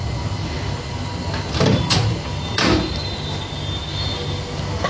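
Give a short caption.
LG convection microwave oven being set and started: three short keypad beeps.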